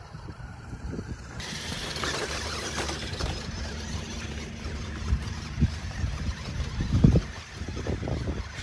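Radio-controlled rock crawler's electric motor and drivetrain whirring steadily as it climbs over loose rocks, with several thumps from its wheels on stones, the loudest about seven seconds in.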